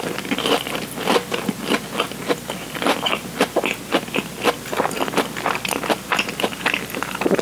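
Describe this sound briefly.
Close-miked eating of deep-fried Oreos: the crisp fried batter crunches on each bite, with a steady run of chewing clicks between.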